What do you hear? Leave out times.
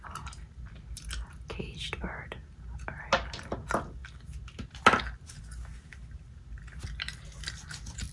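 Gum chewing close to the microphone, quiet: a steady run of small wet clicks and smacks.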